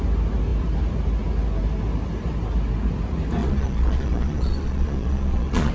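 Steady low rumble of a passenger ferry under way, engine and moving air, with a single brief knock about five and a half seconds in.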